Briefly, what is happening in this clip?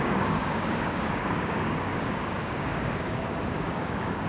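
City street traffic: cars driving along a multi-lane road.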